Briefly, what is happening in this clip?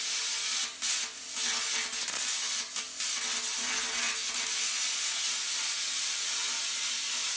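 Parkside PPS 30 A1 plasma cutter cutting through a rusty steel drum: a steady loud hiss of the arc and compressed air with a faint hum under it, briefly breaking off a few times.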